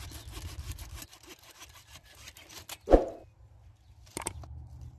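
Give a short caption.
Hand saw cutting thin dry branches with quick rasping strokes.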